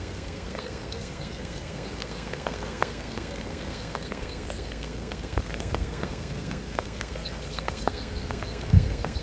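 Scattered raindrops ticking over faint steady background noise, with a few short, high bird chirps.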